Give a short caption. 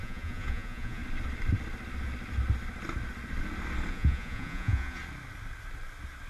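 KTM trail bike engine running while riding over a rough, stony track, with wind buffeting the microphone and repeated thumps and knocks as the wheels hit rocks.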